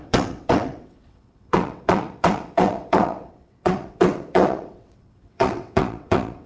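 Claw hammer driving nails through a metal splice template into a rubber conveyor belt and the wood plank beneath: sharp blows in bursts of three to five, about three a second, with short pauses between bursts.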